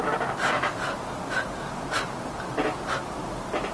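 A person blowing a series of short puffs of air to clear a stray string off a makeup brush and powder.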